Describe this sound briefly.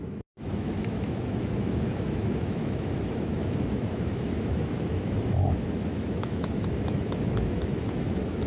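Steady rushing noise of water, full and low.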